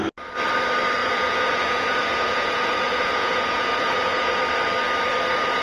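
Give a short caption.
Small bandsaw running as it cuts a PVC pipe fitting.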